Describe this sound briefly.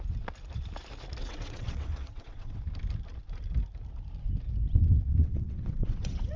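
Wind rumble on the microphone, with uneven crunching and knocks of movement over a dirt road, as a riderless mountain bike rolls along on its own after a push.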